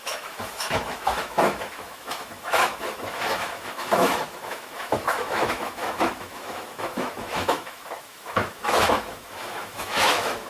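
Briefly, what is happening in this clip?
Stiff plastic sheet rustling, crackling and scraping against cardboard as it is flexed and pushed into a cardboard cabinet compartment, in irregular bursts of handling noise.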